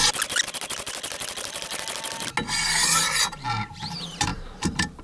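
Wicked Edge sharpener's 600-grit stones scraping along a rusty old steel sickle blade: a fine-grit sharpening pass that refines the edge. The scraping is loudest about two and a half seconds in, starting with a sharp click, then thins out to a few clicks and stops.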